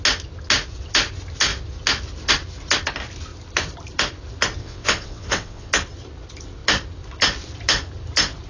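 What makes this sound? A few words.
hammer on anvil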